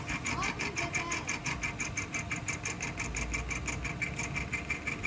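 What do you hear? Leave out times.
Metal lathe turning a truck rear axle shaft while the cutting tool machines it.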